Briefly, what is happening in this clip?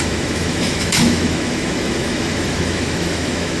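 Nankai 2300 series electric train standing at the platform with its onboard equipment running, a steady low hum.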